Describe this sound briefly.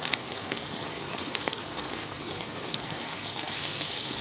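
Raw minced-meat meatballs frying in hot oil in a kazan, with a steady loud sizzle. The sizzle flares up each time another meatball is lowered into the oil.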